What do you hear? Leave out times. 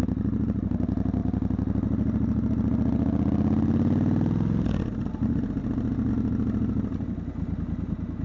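Triumph Scrambler 1200 XC's parallel-twin engine pulling at low town speed, its revs rising and falling with throttle and gear changes.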